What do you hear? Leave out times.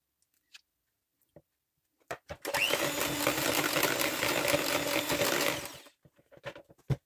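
Electric hand mixer whisking butter with boiled sweetened condensed milk into a cream.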